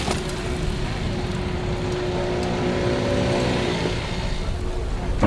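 A motor vehicle engine running with a steady low rumble and hum; a higher engine note swells and fades around the middle. A short, louder noisy burst comes near the end.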